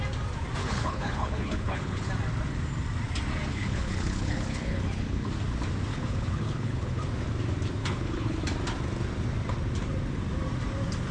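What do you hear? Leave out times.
Busy street-market ambience: a steady rumble of road traffic with people talking in the background and a few sharp clicks scattered through it.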